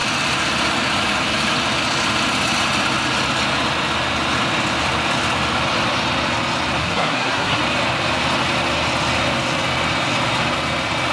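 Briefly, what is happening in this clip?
Claas Jaguar 970 forage harvester's V8 engine and chopper running steadily under load while chopping standing millet, with the tractor towing the silage wagon running alongside.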